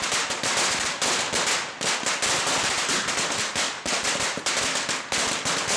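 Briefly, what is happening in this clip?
A long hanging string of Chinese firecrackers going off in a rapid, continuous crackle of sharp bangs, too dense to count, with only a few momentary gaps.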